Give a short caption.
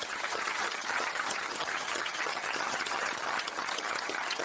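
Audience applauding, with dense, steady clapping of many hands.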